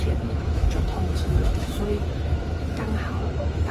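Steady low engine and road rumble of a moving bus heard from inside its cabin, under a woman talking in Mandarin.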